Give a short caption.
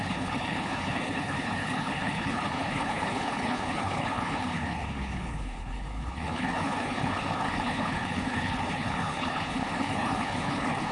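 Diesel engine of a Hyundai 210W-9S wheel excavator running steadily while it is manoeuvred at the foot of the trailer ramps.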